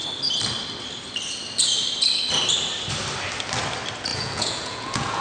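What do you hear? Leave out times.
Basketball game sounds: sneakers squeaking on the court floor again and again as players run and cut, with the ball bouncing as it is dribbled.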